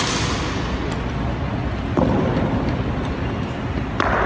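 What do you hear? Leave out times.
Ceremonial honour guards' drill: about seven sharp strikes from rifles being handled and boot heels stamping, irregularly spaced, each one echoing in a stone hall.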